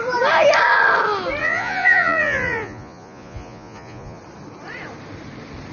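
A child's high-pitched calling out with no clear words, its pitch sliding up and down, for about three seconds before it stops.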